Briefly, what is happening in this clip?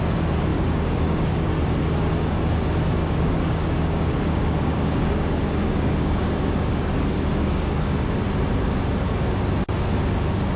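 Ikarus C42 microlight's engine and propeller running steadily in flight, a low drone.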